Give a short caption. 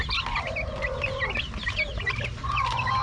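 A flock of young chickens chirping and calling while pecking feed from a plastic-bottle feeder, with many quick sharp taps of beaks on the feeder and wire floor. A steady low hum runs underneath.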